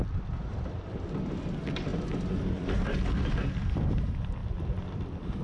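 Wind buffeting the microphone on a moving high-speed six-pack chairlift, over the lift's low rumble. The rumble swells just after the start and again around two and a half to three and a half seconds in, with a few sharp clicks, as the chair passes a lift tower.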